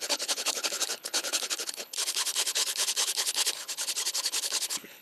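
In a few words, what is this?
hacksaw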